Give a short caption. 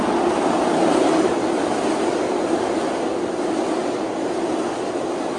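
SEPTA Kawasaki subway-surface trolleys and a Market-Frankford Line subway train running through the underground station: a trolley pulls in and stands at the platform while a subway train passes on the tracks beyond the fence, a loud, continuous rail rumble.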